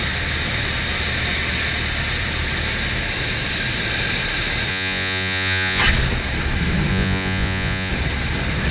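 Cabin noise of a Cessna 172 in the landing phase: the four-cylinder piston engine and the airflow make a steady drone and rush, with a short thump about six seconds in.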